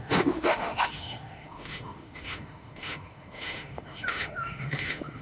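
A green bell pepper being sliced on a boti, its fixed curved iron blade, in a run of short, crisp cutting strokes about one every half-second to second.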